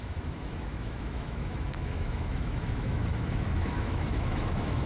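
Low outdoor background rumble that grows steadily louder, with a single faint click about one and a half seconds in.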